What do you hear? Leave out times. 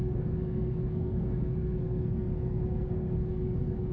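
Inside the cabin of an Airbus A320 taxiing with its engines at low power: a steady low rumble with a constant mid-pitched whine.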